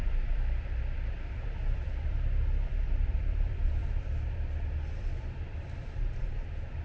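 A steady low rumble with no distinct clicks or knocks.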